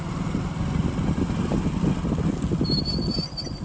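A motor vehicle's engine running steadily while moving, a continuous low throbbing rumble with road noise. A few short high-pitched tones come in about three seconds in.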